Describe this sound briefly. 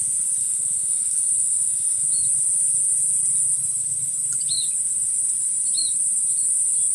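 Steady high-pitched insect drone, with short bird chirps scattered through it over a low background rumble.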